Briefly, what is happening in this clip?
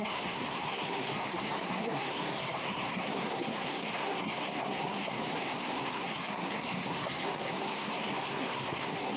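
Water of a shallow rocky stream flowing steadily around boulders, a continuous even rush with no distinct splashes.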